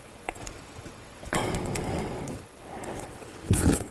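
Laptop keyboard keystrokes, a few scattered clicks, picked up by the podium microphone, with a louder double knock on the lectern or laptop about three and a half seconds in.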